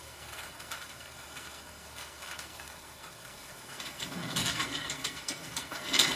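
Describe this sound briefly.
Paintbrush bristles tapping and dragging on a canvas.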